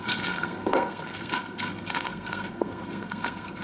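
Kitchen handling sounds as mint and citrus are readied for a jug of drinking water: small clicks and rustling, with one sharp knock about a second in.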